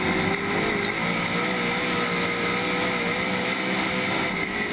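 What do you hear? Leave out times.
Dirt-track modified race car's V8 engine heard from the in-car camera inside the cockpit, running under race power.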